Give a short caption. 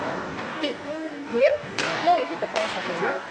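Indistinct talking and calling among players on a gym floor during ball hockey.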